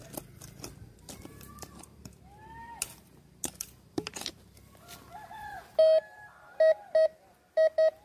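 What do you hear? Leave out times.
Metal detector signalling a buried target: short tones rise and fall as the coil sweeps across it.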